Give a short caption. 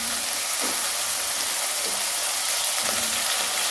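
Hot oil sizzling in a kadai as water-soaked brinjal (eggplant) pieces go in with frying onions.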